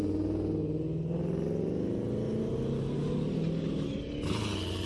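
Modified cars accelerating past one after another. A widebody Lexus RC coupe's engine climbs steadily in pitch as it pulls away. About four seconds in, a rougher, hissier engine sound takes over as an off-road sand-rail buggy goes by.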